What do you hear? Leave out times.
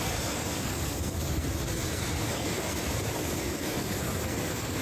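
Small waves of surf washing in and out over shallow sand, a steady rush of water. Early on there are a few high-pitched squeals.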